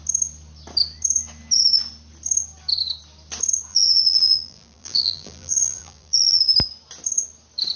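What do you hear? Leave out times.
Caged sunbird (the 'kolibri ninja' of Indonesian bird keepers) singing.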